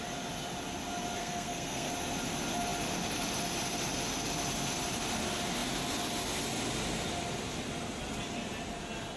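Train rumble and wheel-on-rail noise that grows louder to a peak about five and a half seconds in, then eases off.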